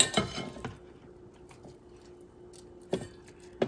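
Light kitchen clatter: a sharp clack about a quarter second in and two short knocks near the end, as a plastic bowl is moved on a glass-top stove and a hand works in a stainless steel mixing bowl. A faint steady hum runs beneath.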